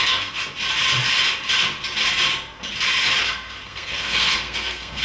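Folding metal scissor loft ladder rattling and creaking in uneven bursts under a person's steps as they climb down it.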